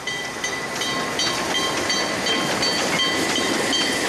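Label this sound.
steam train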